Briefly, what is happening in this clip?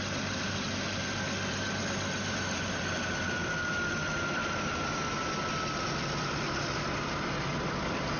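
Maybach diesel engines of the V200 033 diesel-hydraulic locomotive running on a static test, with the revs slowly dropping back toward idle. A high whine falls steadily in pitch throughout, over the deep, steady engine note.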